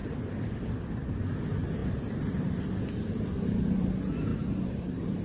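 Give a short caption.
Insects keeping up a steady high-pitched drone.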